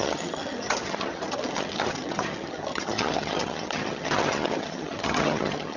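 Irregular clacks and knocks of a procession's footsteps on street paving, over a steady murmur of voices.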